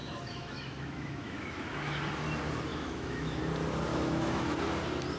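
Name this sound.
vehicle engine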